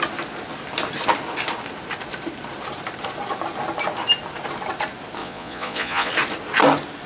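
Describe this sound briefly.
Irregular small clicks, taps and scratchy rustles of hands handling hookup wire, a soldering gun and small tools on a workbench, with a few sharper knocks.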